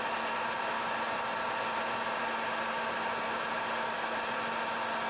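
Electric heat gun running steadily: an even rush of blown air with a low hum under it.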